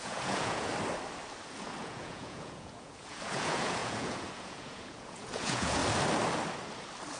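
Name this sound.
ocean waves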